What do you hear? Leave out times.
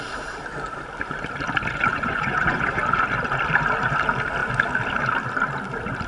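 Underwater noise picked up through a camera housing on a scuba dive.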